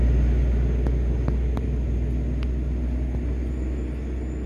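Vehicle engine idling: a steady low rumble, with a few faint clicks in the first few seconds.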